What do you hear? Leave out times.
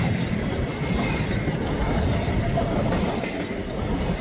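A BNSF intermodal freight train's flatcars, loaded with semi-trailers, rolling past close by: a loud, steady rumble of steel wheels on rail with occasional knocks and a faint high squeal at times.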